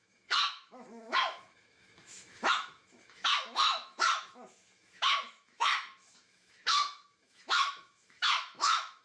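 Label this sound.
dog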